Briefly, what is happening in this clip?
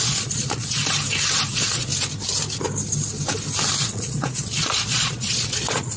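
Fingers crushing and crumbling soft blocks of baking soda over a bed of loose powder.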